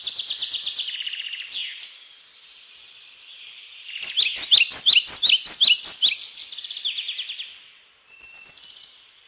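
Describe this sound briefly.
Small songbird singing in repeated phrases of rapid, high trilled notes.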